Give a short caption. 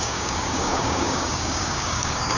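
Crickets chirping in steady pulsed trains over a constant hiss, picked up by a compact camera's built-in microphone.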